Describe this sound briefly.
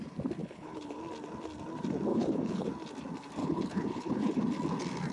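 Dry grass rustling as hands work through it around a rat burrow.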